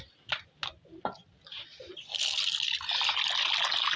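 A few short knocks, then about two seconds in tap water starts running and splashing into a terracotta water bowl, filling it.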